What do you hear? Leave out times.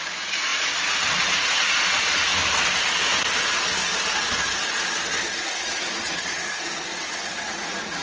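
Lionel O gauge toy trains running on three-rail tinplate track: a steady rumble and whir of motors and wheels.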